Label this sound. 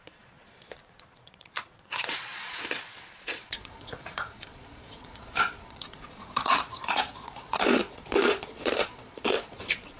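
clay eating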